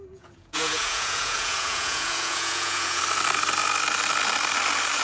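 Hyper Tough 20V lithium cordless electric chainsaw starting abruptly under a second in and running steadily with a motor whine as its 10-inch bar cuts into a branch.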